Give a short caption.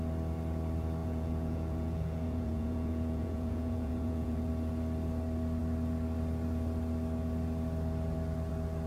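Motorboat engine running steadily under way, an even droning note with the rush of wind and water.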